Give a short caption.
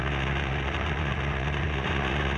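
BMW F650 motorcycle engine running at steady road speed, heard from on the bike along with wind and road noise.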